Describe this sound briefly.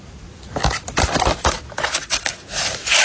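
A plastic Blu-ray case and its cardboard slipcover being handled: a run of light clicks and rubs.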